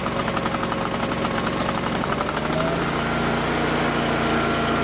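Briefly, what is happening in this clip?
Small gasoline engine of a stand-on mini tracked loader starting up.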